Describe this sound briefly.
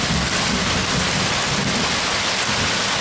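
Steady rain.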